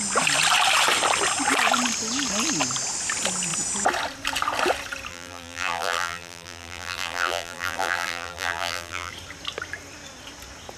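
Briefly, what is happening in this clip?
Shallow stream trickling, broken by repeated short splashes of water in clusters, the last of them as raw chicken pieces are rinsed in the stream.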